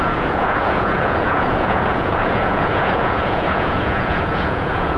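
Boeing 787-8 Dreamliner's jet engines on final approach: a steady rushing noise with a faint high whine.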